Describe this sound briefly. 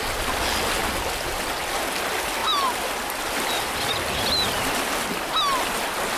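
Water rushing and lapping as a steady hiss.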